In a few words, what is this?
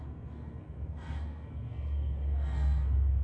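breathing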